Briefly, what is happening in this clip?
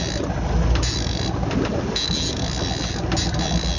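Level-wind trolling reel being cranked against a heavy fish.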